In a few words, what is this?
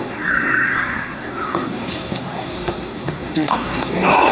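voices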